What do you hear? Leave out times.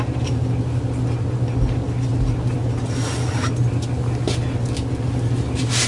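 Scattered clicks, knocks and rag rubbing as the Bontrager Drop Line dropper post body is wiped out by hand in a repair stand, over a steady low hum.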